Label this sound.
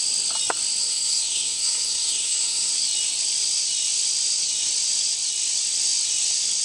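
insects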